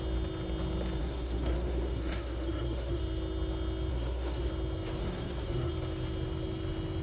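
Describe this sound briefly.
Oxy-acetylene welding torch with a neutral flame burning steadily while a bead is run on 16-gauge steel with filler rod: an even hiss over a steady hum, with a few faint ticks.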